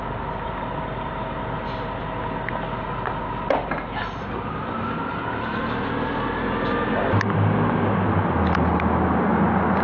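Night-time city street noise, with a vehicle drawing near: a rising engine tone, then a low hum that grows louder. A few sharp knocks come through it, the loudest a little before the middle.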